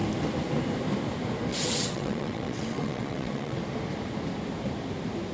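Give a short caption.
First Capital Connect electric multiple unit approaching and running along the platform.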